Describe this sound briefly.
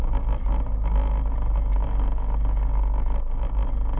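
Quad bike engine running steadily as the bike rides along a dirt track, heard close up from the bike's front, under a heavy low rumble.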